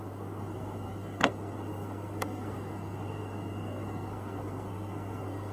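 Steady low hum with an even hiss and a faint high whine, the background noise of the recording setup. A single sharp click about a second in, and a smaller one a second later.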